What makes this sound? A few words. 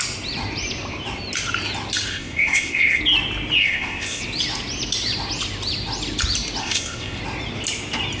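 bird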